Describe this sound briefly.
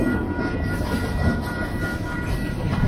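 Double-stack intermodal container well cars rolling past at close range: a steady rumble of wheels on rail, broken by irregular louder knocks and clanks. A faint steady high ringing tone runs underneath throughout.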